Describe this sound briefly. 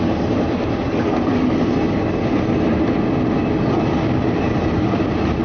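KiwiRail DFB-class diesel-electric locomotive 7160 hauling a passenger train into a station platform: engine running over steady wheel-on-rail noise, with faint high-pitched squeals on and off.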